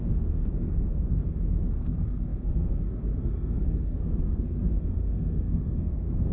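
Pickup truck driving along a snow-covered road, heard from inside the cab: a steady low rumble of engine and tyres.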